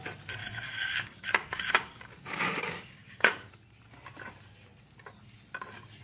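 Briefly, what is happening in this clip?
Scattered small clicks, taps and rubbing sounds.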